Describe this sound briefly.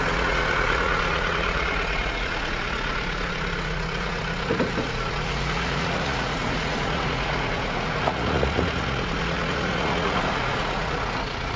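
Isuzu TF Rodeo ute's engine running at low revs as it crawls up a rutted, rocky dirt track, with a few sharp knocks along the way.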